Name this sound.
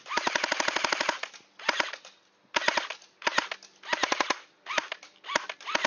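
airsoft gun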